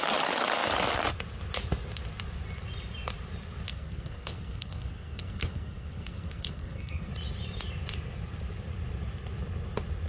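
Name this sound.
rain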